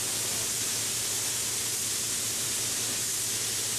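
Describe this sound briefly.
DeVilbiss Finish Line 3 spray gun hissing steadily as compressed air set to about 22 psi atomizes primer onto a bare aluminium wing panel.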